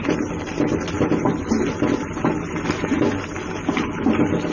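A thick moong dal and spinach stew bubbling at a boil in a steel kadai, stirred with a wooden spatula: a scatter of small, irregular pops and plops. The dish is fully cooked at this point.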